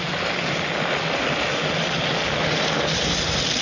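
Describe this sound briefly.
Steady rushing noise of wind and rain.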